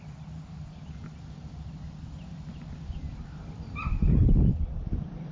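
A sheep bleats once, briefly, about three and a half seconds in, over a steady low hum. A loud low rumble follows straight after the bleat and lasts about half a second.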